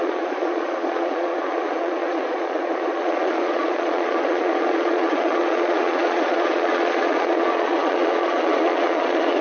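KAI CC206 diesel-electric locomotive and its train rolling slowly along a station platform. Engine and wheels make a steady noise that grows gradually louder as the train approaches.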